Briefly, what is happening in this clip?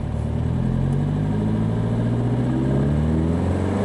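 1966 VW Beetle engine through a dual glass-pack exhaust, first running at low revs.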